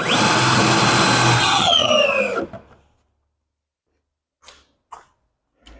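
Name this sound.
drill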